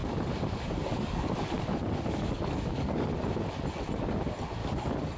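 Wind rushing over the microphone out of a moving passenger train's open window, over the train's running noise, a steady gusting rumble with no clear rhythm.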